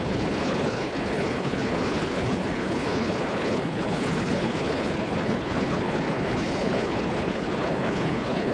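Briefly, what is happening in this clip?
Empty grain hopper wagons rolling steadily along the track, a continuous dense rumble of wheels on rails.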